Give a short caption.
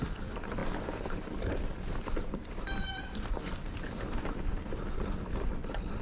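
Mountain bike riding over rough trail.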